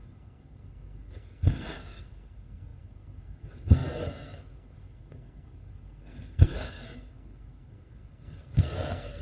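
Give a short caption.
A cross-stitch needle punches through stamped 14-count fabric with a sharp tick, and each stitch ends with the cotton thread drawn through in a short rasping swish.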